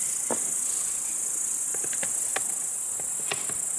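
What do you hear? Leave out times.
Insects in meadow grass chirring in a steady, high-pitched drone, with a few faint clicks and low thumps scattered through it.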